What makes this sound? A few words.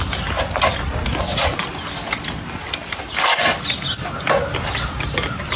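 knocks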